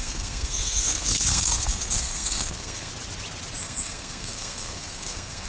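Dry leaf litter rustling in patches as an animal moves over the forest floor, followed by a few brief, very high chirps.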